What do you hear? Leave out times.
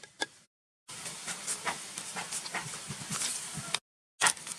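A metal spoon scraping and clinking against a steel wok as yellow noodles are stirred, over a steady hiss. The sound stops for short silent gaps a few times.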